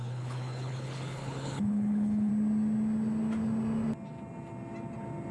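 Helicopter cabin noise inside a Mi-8: the turbine engines and rotor transmission running with a steady whine over a hum. The sound changes abruptly twice, about one and a half and about four seconds in; the middle stretch is the loudest, with a higher steady hum.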